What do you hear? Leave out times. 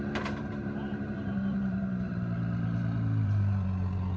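Toyota Hilux rally-raid truck's engine started from the cockpit switch panel.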